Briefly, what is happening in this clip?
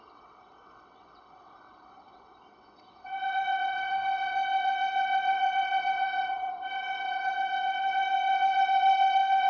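Electric multiple-unit local train's horn sounding two long blasts on one steady pitch.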